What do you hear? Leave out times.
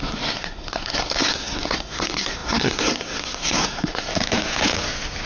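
Plastic wrapping film being cut with a knife and pulled off a large cardboard box, crinkling and tearing irregularly, with a few quieter stretches in between.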